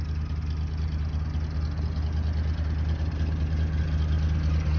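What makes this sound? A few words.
truck engine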